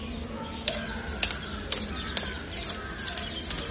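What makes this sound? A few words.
fish scaling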